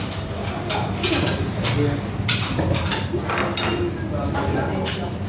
vienna, argentinierstrasse, butcher - wien, argentinierstrasse, fleischerei, imbiss
cityscapes, recorded summer 2007, nearfield stereo recordings
international city scapes - social ambiences and topographic field recordings